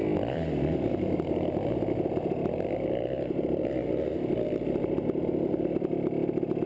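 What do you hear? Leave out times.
GasGas 300 EC's single-cylinder two-stroke engine, heard onboard, running hard under throttle.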